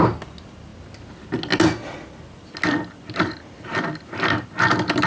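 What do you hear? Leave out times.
Metal hand tools clicking, clanking and knocking against the flywheel and flywheel nut of a 1958 Briggs & Stratton Model 6B engine as the nut and flywheel are worked loose.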